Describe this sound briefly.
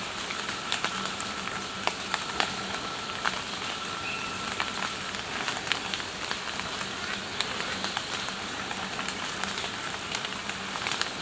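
Forest ambience: an even hiss scattered with faint ticks, under a faint low hum.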